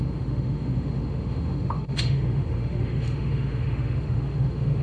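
Steady low hum of room tone, with a single sharp click about two seconds in.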